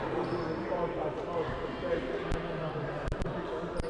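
Indistinct voices of players and spectators talking in a large, echoing indoor sports hall. The sound drops out for an instant a few times near the end.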